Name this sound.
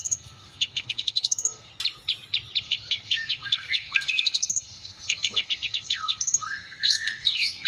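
shrike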